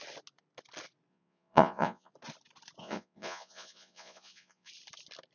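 Plastic packaging rustling and crinkling as it is handled. There is a sharp knock about one and a half seconds in.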